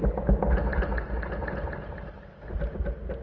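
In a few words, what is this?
ambient drone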